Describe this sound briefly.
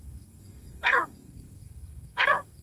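Grey francolin (teetar) calling with loud, sharp notes that fall in pitch.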